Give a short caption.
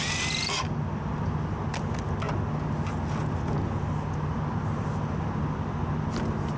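Cordless drill-driver backing out the screws that hold a light aircraft's tailplane.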